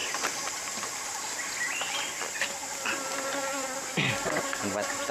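Steady buzzing of a flying insect, its pitch wavering slightly, with a few short, louder knocks near the end.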